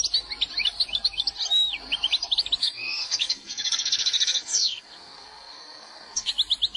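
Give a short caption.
Algerian goldfinch singing.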